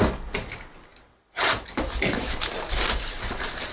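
Plastic shrink wrap being torn and crinkled off a sealed trading-card hobby box, a dense crackling that starts about one and a half seconds in.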